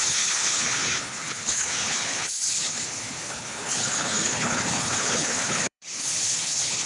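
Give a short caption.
Reinforcing wire mesh welding machine for 3–8 mm ribbed rebar running.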